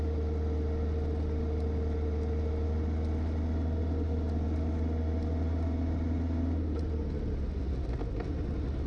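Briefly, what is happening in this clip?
Suzuki GSX 750 motorcycle engine running on the move.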